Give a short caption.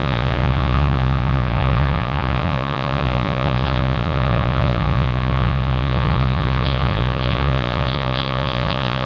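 Truck engine running steadily as heard inside the cab while driving: a continuous low rumble with a steady whine above it and a few light clicks and rattles scattered through.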